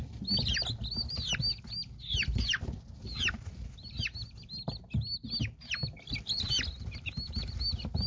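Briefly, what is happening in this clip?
A brood of chicks peeping continuously.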